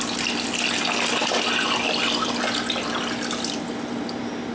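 Chicken broth pouring from a glass measuring jug into a slow cooker pot that already holds liquid, a steady splashing pour that tapers off about three and a half seconds in.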